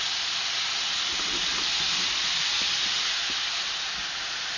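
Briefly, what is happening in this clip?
Steam locomotive, LMS Black Five No. 5025, hissing steam from its side, with a low rumble underneath.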